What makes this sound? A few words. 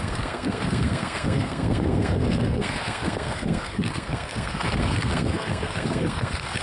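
river water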